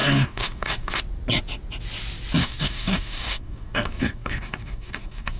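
Chalk scratching on a wall in quick short strokes, with one longer scribbling stroke about one and a half seconds in.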